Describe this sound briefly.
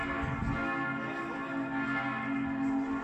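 Church bells ringing, several bells sounding together in a continuous, overlapping peal.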